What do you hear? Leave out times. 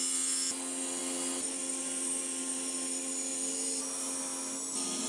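Motor-driven wire brush wheel spinning with a steady hum while its bristles scrub rust off a steel cleaver blade, giving a high hiss on top. The sound shifts abruptly several times.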